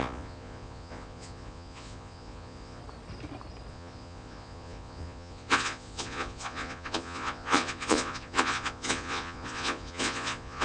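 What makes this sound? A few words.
stir-frying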